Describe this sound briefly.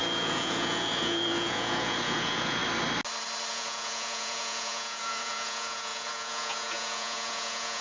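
Milling machine facing off aluminum weld beads with a spinning milling cutter: a loud, steady cutting noise as the cutter shears chips from the weld.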